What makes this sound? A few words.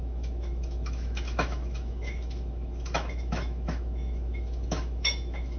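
cutlery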